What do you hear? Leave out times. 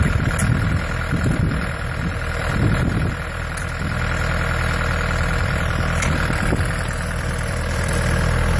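Tractor engine running steadily, powering the hydraulic drive of a Blueline vineyard sucker remover with rubber flail rotors.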